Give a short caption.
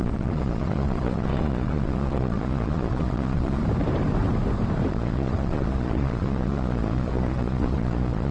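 Steady rush of airflow buffeting the microphone of a camera mounted on a hang glider's frame in flight, loudest at the low end and unchanging.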